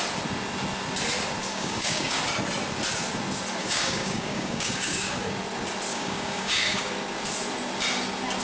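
Loud, steady workshop machinery noise: a constant low hum under irregular clatter and knocks.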